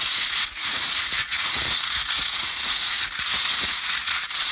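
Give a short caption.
Small letter tiles being shaken and shuffled together by hand: a continuous clattering rustle full of small clicks.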